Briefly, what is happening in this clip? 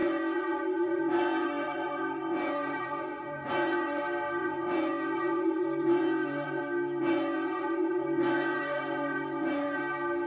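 Church bells pealing.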